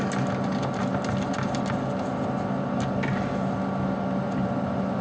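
Small magnetic screwdriver driving the heat sink screws down onto a laptop motherboard's processor: a few faint ticks of metal on metal, over a steady low hum.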